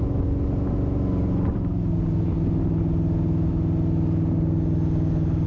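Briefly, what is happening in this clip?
Motorboat engine running at speed while towing, a steady drone whose pitch shifts a few times with the throttle.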